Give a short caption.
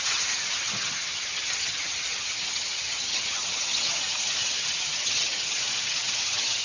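Sliced purple eggplant sizzling in hot oil in a wok, stir-fried with garlic, shallots and chilli, with light clicks of the spatula against the pan.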